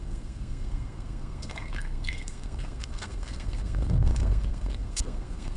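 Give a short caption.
Wet squishing and dripping of a runny aloe vera and egg hair mask, worked by hand from a bowl into long hair.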